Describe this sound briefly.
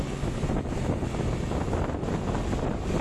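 Motorcycle engine running while riding in city traffic, with wind buffeting the microphone and surrounding road noise.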